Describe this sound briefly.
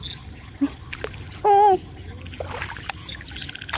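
Bare feet stepping through shallow water and mud, with a steady chorus of insects and rapidly pulsing frog calls behind.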